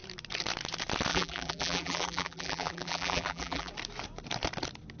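Foil wrapper of a 2011-12 Upper Deck SP Authentic hockey card pack crinkling and crackling as hands handle it and tear it open. It is loudest about a second in.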